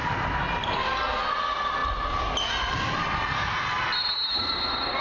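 Indoor volleyball rally in a large, echoing sports hall: the crowd shouts and cheers steadily over the thuds of the ball being played. A short high tone sounds about two-thirds of the way in.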